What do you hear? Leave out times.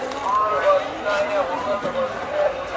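Several people talking and calling out close by over the general noise of a busy street market.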